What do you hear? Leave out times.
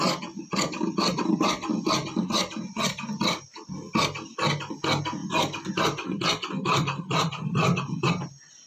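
Tailor's shears cutting through layers of fabric on a cutting table.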